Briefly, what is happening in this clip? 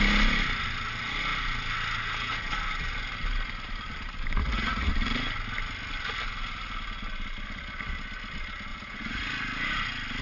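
Dirt bike engine running as it rides over a rough, muddy trail. The engine note rises and falls with the throttle, and there are a few sharp knocks.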